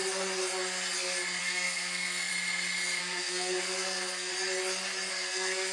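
Handheld electric sander running steadily while being worked over a bus roof to sand it back: a constant motor hum with a gritty rubbing noise over it.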